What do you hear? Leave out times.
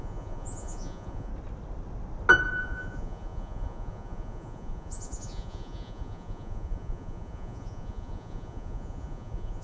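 A small bird chirping now and then.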